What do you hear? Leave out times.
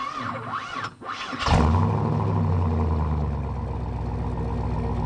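Twin-turbocharged LS1 V8 in an 80 Series Toyota Land Cruiser starting up.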